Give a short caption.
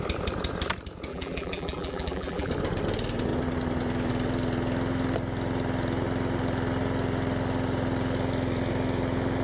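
Small petrol lawnmower engine pull-started on choke.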